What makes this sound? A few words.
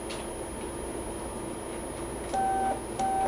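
stepper motor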